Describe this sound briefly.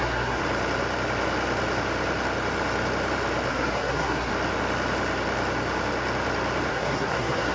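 The Al-Jon Model 400 logger/baler's engine running steadily, with a constant high whine over the engine noise.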